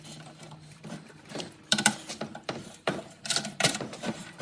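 Hand socket ratchet clicking in short runs of quick strokes as it drives bolts into a car's power window regulator.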